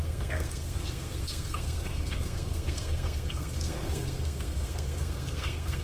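A metal spoon clinking and scraping against a ceramic bowl in scattered small ticks, with one sharp clink just after the start, over a steady low hum.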